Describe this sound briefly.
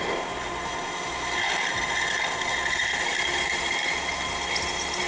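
Ellis 9400 floor drill press with its variable-frequency-driven motor running steadily while a 5/16-inch twist drill cuts into a metal plate under power down-feed.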